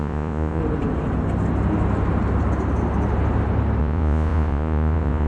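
Steady low rumble of a car driving at highway speed, heard from inside the cabin, with wind rushing in through an open window.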